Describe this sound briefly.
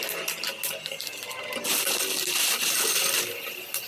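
Clear plastic bag crinkling as it is handled, mixed with sharp clicks and snaps of plastic robot-kit parts being cut from their frame.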